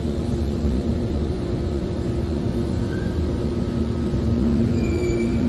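Hydraulic metal baler's power unit running, a steady mechanical hum with two held low tones. A faint high whine joins about five seconds in.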